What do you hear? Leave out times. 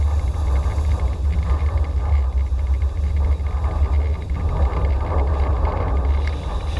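Steam locomotive No. 41 running under way, heard from its cab: a loud, steady rumble with some hiss.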